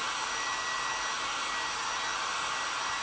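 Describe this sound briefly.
Handheld hair dryer running steadily, blowing on freshly applied chalk paste to dry it.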